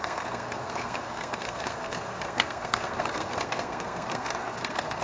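Rain falling steadily, with scattered drops tapping sharply close by.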